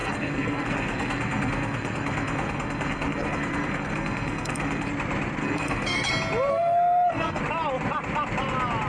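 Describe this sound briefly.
A boat's engine running steadily under way, loud and unbroken, with people's voices over it now and then.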